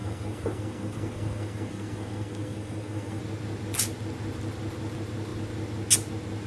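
A steady low mechanical hum, like a motor or fan running, with two sharp clicks about three and a half and five and a half seconds in.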